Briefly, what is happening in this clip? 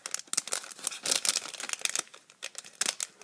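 Clear plastic bag crinkling as it is handled.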